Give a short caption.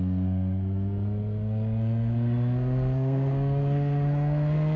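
Yamaha Tracer 900 GT's 847 cc inline-three running through an Akrapovic titanium exhaust with the dB killer removed, heard onboard.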